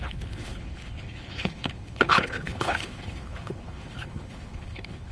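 Handling noise from a ballistic shield's straps and arm supports being pulled at by hand: a few short scratchy scrapes and knocks, clustered about one and a half to three seconds in.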